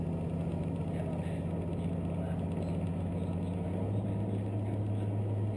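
A diesel express train heard from inside the carriage: a steady low engine drone over the running noise of the train, its note changing about three and a half seconds in.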